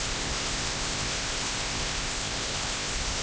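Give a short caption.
Steady, even hiss: the amplified noise floor of a microphone preamp at high gain, fed by a 150-ohm XLR dummy load through a shielded XLR cable and boosted 40 dB. The hiss holds even with no hum or buzz coming through, a sign that the cable is picking up no noticeable RFI/EMI interference.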